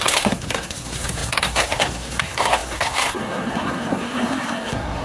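Hotteok frying on an oiled griddle under steel dome lids: sharp crackling and popping in the first three seconds, then a steadier, duller sizzle.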